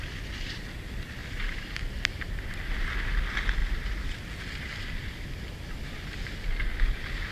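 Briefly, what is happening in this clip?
Skis sliding and scraping over packed snow through a series of turns, with wind rumbling on a helmet-mounted camera microphone.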